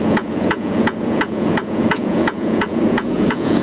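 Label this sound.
turn signal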